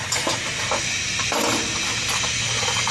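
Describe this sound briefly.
Scattered sharp metallic clinks and knocks on a steel shell lined with welded anchors.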